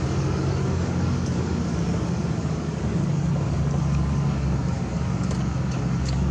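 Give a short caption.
UD Trucks Quester dump truck's diesel engine running in the cab while driving.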